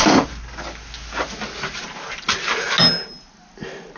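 Metal hand tools, a steel center punch and a brass hammer, being picked up and handled on the workbench: scraping and rattling at first, then two sharp metallic clinks, the second with a brief high ring.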